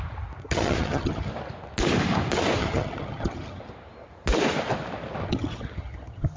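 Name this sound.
fireworks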